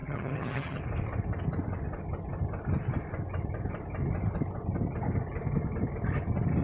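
Fishing boat's engine idling, a steady low rumble.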